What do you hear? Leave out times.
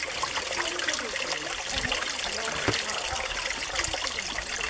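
Mountain stream water running steadily.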